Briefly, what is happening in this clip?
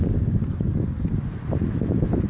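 Wind buffeting a handheld phone's microphone: a loud, uneven low rumble.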